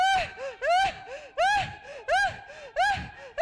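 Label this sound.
woman crying out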